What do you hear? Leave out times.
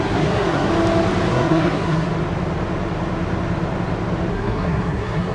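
Steady hum of a passing cruise ship's engines and machinery, a few droning tones over a noisy rumble.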